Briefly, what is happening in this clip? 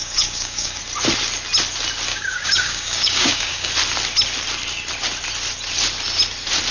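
Sparse soft thuds and scuffs from two male grey kangaroos boxing and grappling.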